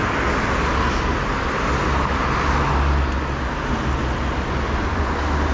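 Road traffic noise of cars passing on a city street, a steady noisy wash over a strong low rumble.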